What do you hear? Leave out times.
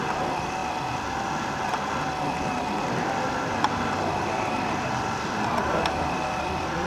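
Small electric drive of a 1:32 RC Krone ZX silage wagon's chain scraper floor running steadily as it pushes chopped maize out of the open rear, with a steady hum and a few small clicks.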